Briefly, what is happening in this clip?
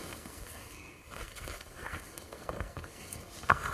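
Pleated air filters being handled and butted together edge to edge, their frames giving a few soft knocks and rustles.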